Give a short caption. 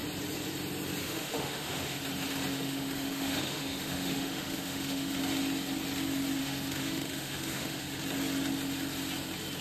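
Plastic scrap grinder running steadily: a loud, even hum from the machine with a constant noisy grinding as plastic scrap is fed through its cutters.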